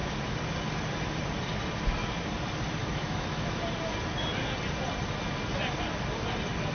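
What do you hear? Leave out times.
A parked fire engine running steadily, a constant loud drone with faint steady tones in it, and indistinct voices underneath.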